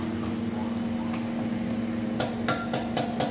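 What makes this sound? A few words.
pouring oil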